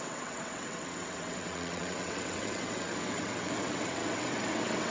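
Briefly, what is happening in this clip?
Scania R580's V8 diesel engine running close by as the truck pulls a trailer loaded with an excavator.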